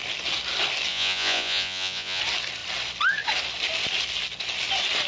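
Plastic courier bag crinkling and rustling as it is pulled and torn open by hand, with scattered crackles and a short high-pitched vocal squeal about three seconds in.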